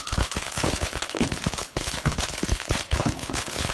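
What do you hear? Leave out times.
Consumer ground firework going off in a box on the lawn: a dense, rapid run of crackling pops that carries on without a break.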